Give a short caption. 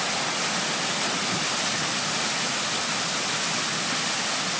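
Fountain running: a steady, even rush of falling water.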